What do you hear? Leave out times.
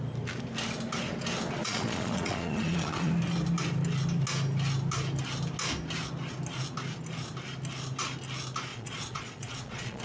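Steel linkage of a homemade rice transplanter worked by hand.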